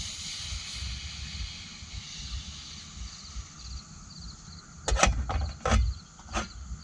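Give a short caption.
Crickets chirping steadily.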